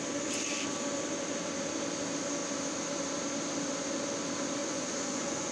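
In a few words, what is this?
water cooler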